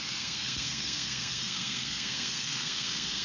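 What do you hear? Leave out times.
Model train running on its track: a steady hissing whir of the small wheels and motor.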